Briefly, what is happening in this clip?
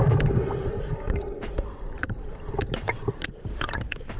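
Sea water gurgling and sloshing around the camera, with scattered sharp clicks throughout.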